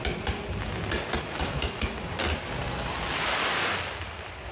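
Stadium pyrotechnics firing from ground launchers: a rapid, uneven string of about ten sharp bangs over the first two and a half seconds. A loud rush of noise then swells and fades.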